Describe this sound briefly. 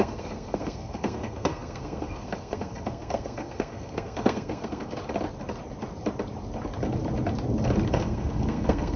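Rain pattering on a window pane.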